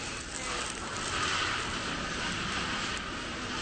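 Steady background noise of a shop interior: an even hiss with a low hum and nothing standing out, louder from about a second in.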